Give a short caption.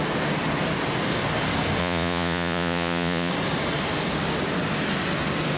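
Steady jet engine roar of a Boeing 747-400 on its takeoff roll at full thrust.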